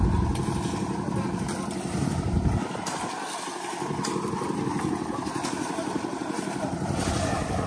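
Small petrol engine running steadily, its low rumble thinning about three seconds in, with a few light knocks of concrete work.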